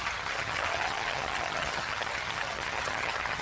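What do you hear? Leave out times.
Large crowd applauding, dense and steady.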